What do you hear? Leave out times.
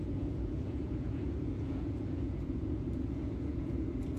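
Cabin running noise of an MTR K-Train electric multiple unit travelling at speed: a steady, loud rumble of wheels on rail and running gear, with no change in pace or level.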